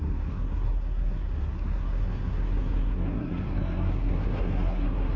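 Motor vehicle running: a steady low engine and road rumble with no let-up.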